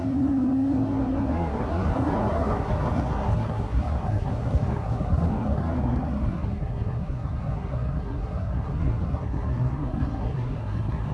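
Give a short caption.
Cars at highway speed: a steady low rumble of road and wind noise, with a car engine's note rising and falling several times as it accelerates and eases off.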